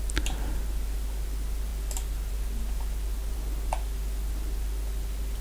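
A few faint computer mouse clicks, four short ticks spread over several seconds, over a steady low hum.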